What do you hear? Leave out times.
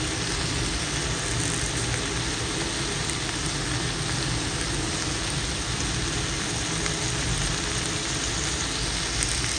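Sautéed okra, celery, tomato, onion and dried shrimp sizzling steadily in a frying pan on the heat, with a few faint crackles.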